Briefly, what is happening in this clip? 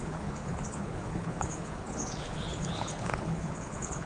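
Outdoor ambience: a steady low rumble of wind, with scattered faint, short high chirps and a few soft rustles and clicks.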